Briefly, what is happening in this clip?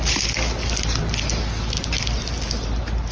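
Footsteps crackling and rustling through dry leaves and twigs, with scattered light clicks over a steady low rumble.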